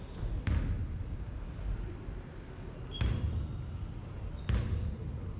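A basketball bouncing on a hard gym floor: three separate bounces, the first about a second in and the others over two seconds later, with short high squeaks in between and near the end, over the noise of a large hall.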